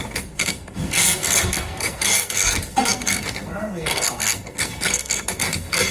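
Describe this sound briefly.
Metal door lever handle and mortise lock hardware being fitted by hand.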